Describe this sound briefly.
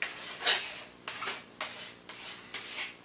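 Plastic scraper rubbing and scraping over a print-surface plate to press it down onto a 3M adhesive sheet, in many short irregular strokes with scuffs and light clicks.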